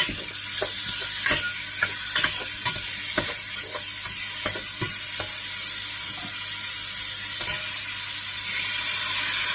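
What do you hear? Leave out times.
Diced meat sizzling in a hot stainless steel pot.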